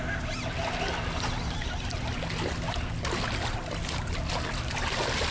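A hooked schoolie striped bass splashing at the water's surface as it is reeled in; the splashes start about halfway through and are heaviest near the end.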